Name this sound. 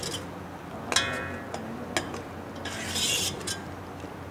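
ladle and pot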